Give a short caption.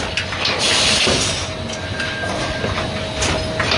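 Machinery on a cosmetic-oil bottle-filling line.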